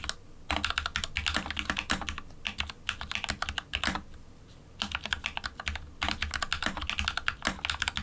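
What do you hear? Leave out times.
Fast typing on a KEMOVE 61 SnowFox 60% mechanical keyboard fitted with lubed Gateron Red linear switches and modded stabilizers, set on a cloth desk mat: a rapid, continuous patter of keystrokes broken by several brief pauses between phrases.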